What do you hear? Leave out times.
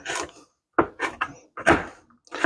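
Knife chopping garlic cloves on a cutting board.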